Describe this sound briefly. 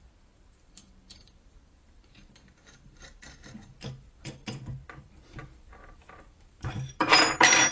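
Steel parts of a belt-grinder wheel assembly clinking as they are fitted by hand onto a bolt.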